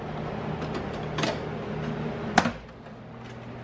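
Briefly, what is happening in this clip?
Sharp plastic clicks and knocks, about five of them, with rustling and scraping in between, as hands pull and work the plastic side trim panel of a car seat by its rusty seat rail.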